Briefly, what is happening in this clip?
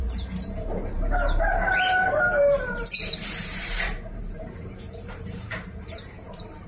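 Caged white-eyes (Zosterops, 'pleci') giving short, thin, falling high calls, with wing flutters as they move about the cage.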